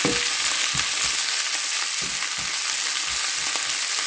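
Sliced onions, green chillies and curry leaves sizzling in oil in a nonstick pan while a wooden spatula stirs them, with irregular light knocks and scrapes of the spatula against the pan.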